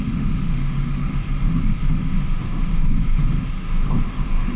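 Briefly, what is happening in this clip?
Land Rover Defender 110's engine rumbling as it crawls down rock steps, heard through a roof-mounted camera with wind buffeting the microphone.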